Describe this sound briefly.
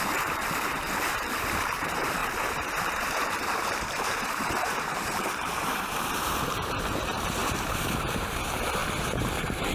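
Water rushing and splashing along the hull of a Sunstar 28 sailboat under way, with wind buffeting the microphone.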